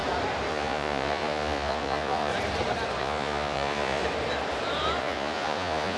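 Audience chatter in a large hall: many voices talking over each other in a steady, unbroken murmur.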